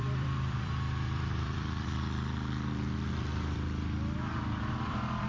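Large truck engine running steadily at idle, a deep, even drone.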